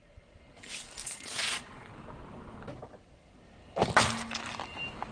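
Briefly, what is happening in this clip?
A car tyre rolling over packaged snacks on asphalt and crushing them.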